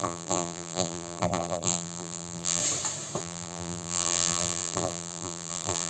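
A spoon stirring chickpeas, meat and onion in a steel pot of hot oil and tomato paste, scraping and knocking against the pot. The frying sizzle swells a couple of times.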